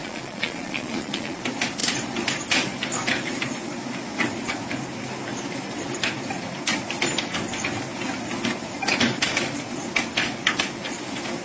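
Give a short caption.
Motorised treadmill running with a steady hum and many irregular clicks and taps as a dog and a cat walk on the moving belt.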